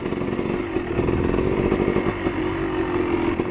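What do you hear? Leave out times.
Freestyle motocross dirt bike engine running under the rider, the throttle rolled on and off.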